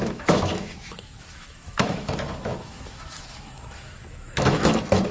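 Whole coconuts tossed one after another into a metal wheelbarrow, landing with heavy thunks, about five in all.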